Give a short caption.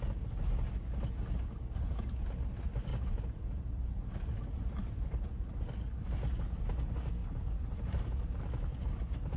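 Car driving: a steady low rumble with frequent short knocks and creaks.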